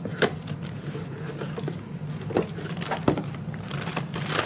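Handling noise of a cardboard box being opened and a gear puller in a plastic bag slid out onto cardboard: scattered knocks and scrapes, with plastic crinkling near the end. A steady low hum runs underneath.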